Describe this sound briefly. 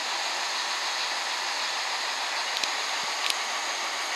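Steady hissing drone of a Class 165 diesel multiple unit idling at the platform, with a few small clicks.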